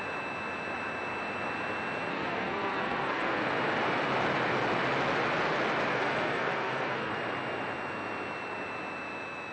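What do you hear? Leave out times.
RC model airplane's motor and propeller heard from an onboard camera in flight: a steady high whine over rushing wind noise that swells and eases.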